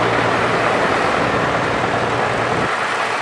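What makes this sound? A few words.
tractor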